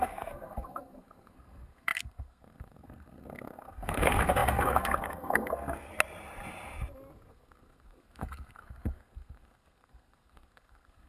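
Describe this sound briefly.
Scuba diver's regulator breathing heard underwater.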